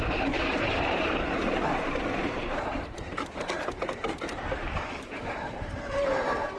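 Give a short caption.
Mountain bike on a fast descent: a continuous rush of wind and tyre noise.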